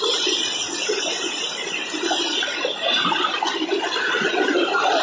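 Water spilling over a low concrete dam wall: a steady, even rush of flowing water.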